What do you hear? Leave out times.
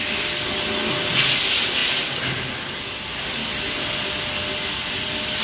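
Small Toyota car's engine running under an open hood during throttle synchronisation, heard mostly as a steady hissing rush.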